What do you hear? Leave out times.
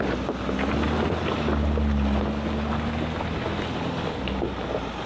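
Mercedes Sprinter 4x4 van crawling slowly over rocks. The engine note rises and falls, and there are occasional knocks.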